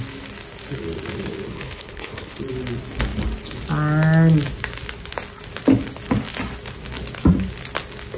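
Fried rice crackling faintly in a hot aluminium wok, with scattered sharp ticks and pops. Faint background voices, with one short voiced call about three and a half seconds in.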